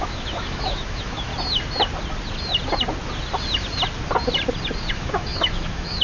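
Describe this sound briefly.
Chicks peeping over and over in short, high, falling notes, with occasional lower clucks from the adult chickens.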